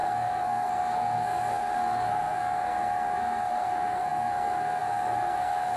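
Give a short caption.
Small electric pressure washer running with a steady high whine.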